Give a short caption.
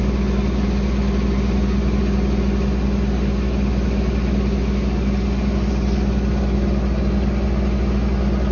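Fishing trawler's engine running with a steady, loud, unchanging low drone.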